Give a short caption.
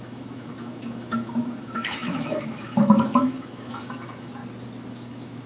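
Last of the water draining out of a bathtub: faint drips and small gurgles at the drain.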